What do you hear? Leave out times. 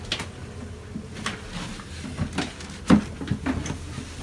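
Scattered clicks and knocks of a hinged interior door and things being handled in a small toilet room.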